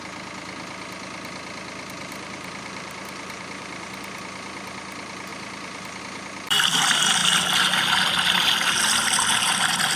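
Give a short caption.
Steady engine-like running sound.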